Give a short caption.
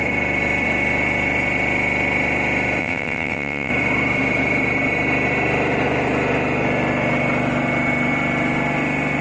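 Hydraulic drum press running: its 5000-watt electric motor and hydraulic pump give a steady hum with a high, even whine while the ram moves the press plate.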